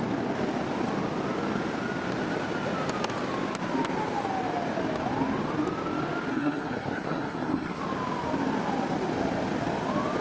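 Emergency vehicle siren in a slow wail, one tone rising and falling about every four to five seconds, three times, over a steady rushing background noise.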